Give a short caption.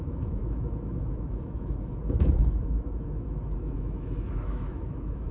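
Road noise inside a moving car: a steady low rumble of tyres and engine, with a few oncoming cars swishing past now and then.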